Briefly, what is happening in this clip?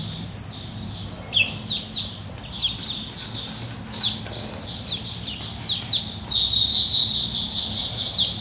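A group of ducklings peeping continuously.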